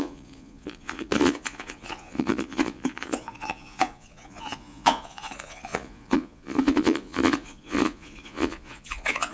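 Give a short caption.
A person chewing ice with the mouth closed.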